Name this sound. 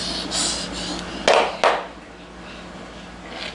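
toy airplane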